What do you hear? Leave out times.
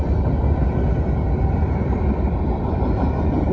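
Freight train cars passing at speed: a loud, steady rumble of wheels on the rails.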